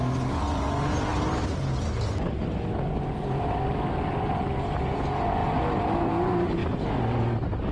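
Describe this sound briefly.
Race vehicle engine running hard and revving, its pitch climbing as it accelerates.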